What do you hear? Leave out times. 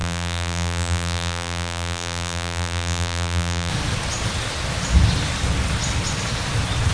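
Steady rain with low thunder rumbling and swelling several times, and crickets chirping in short, quickly repeated pulses.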